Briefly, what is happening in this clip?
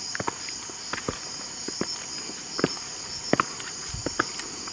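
A steady, high-pitched chorus of night insects, with irregular footsteps on stone and grit.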